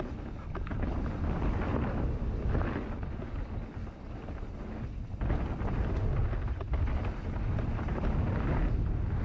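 Wind buffeting the camera microphone and mountain bike tyres rumbling over a rough trail on a fast descent, with scattered knocks and rattles from the bike.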